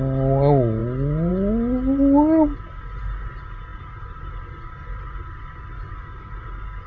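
A man's long wordless vocal sound, like a drawn-out hum, held low and then sliding upward in pitch before stopping about two and a half seconds in. After that only a faint, steady background hum with a thin whine.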